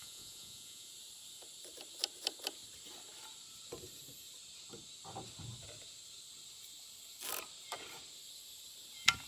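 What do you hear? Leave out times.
Scattered knocks and clicks of a carpenter's square and timber being handled while a log is marked out.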